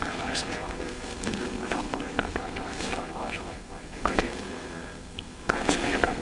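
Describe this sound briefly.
A priest's quiet prayers at the altar, spoken mostly in a whisper, with a few light clicks from objects being handled.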